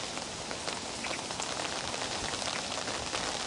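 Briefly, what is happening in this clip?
Rain falling steadily, with scattered single drops ticking.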